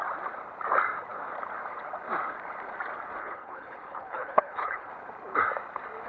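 Lake water sloshing and splashing around a person wading through it, coming in faint irregular surges, with one sharp click about two-thirds of the way in.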